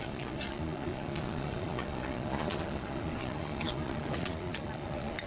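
Metal utensils clicking and scraping: a ladle in a steel pot of rice-roll batter and a spoon scooping minced pork from a bowl, a sharp click every second or so over a steady low rumble.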